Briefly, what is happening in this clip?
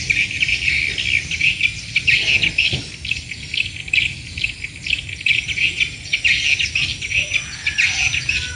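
A chorus of insects chirring in rapid pulses, with a few short bird calls now and then over a low background rumble.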